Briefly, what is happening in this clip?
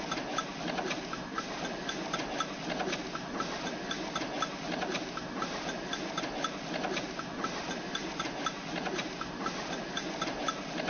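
Workshop machinery running with a steady, dense clatter of rapid clicks.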